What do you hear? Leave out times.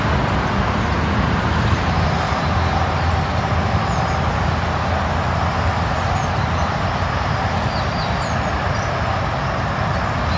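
Steady rumble of distant traffic.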